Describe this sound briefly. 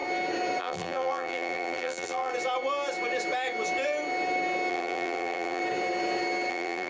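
A Rainbow canister vacuum cleaner runs steadily with a high whine. Its hose end is fitted with a small cloth filter bag that is clogging with dust from a couch cushion, choking the airflow.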